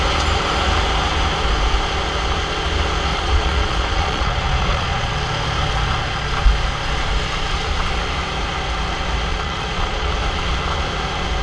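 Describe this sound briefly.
Motorcycle engine running steadily while riding along a road, with a low wind rumble on the microphone and a couple of brief louder knocks.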